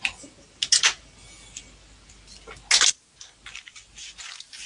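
A few scattered sharp clicks and taps, the loudest about three seconds in, followed by faint rustling.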